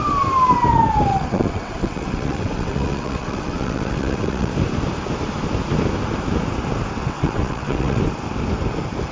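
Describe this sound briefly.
An emergency-vehicle siren wailing, its pitch slowly rising and falling.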